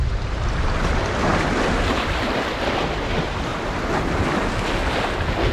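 Small ocean waves washing and foaming over the rocks at the water's edge, swelling a little after the first second or so, with wind buffeting the microphone as a low rumble.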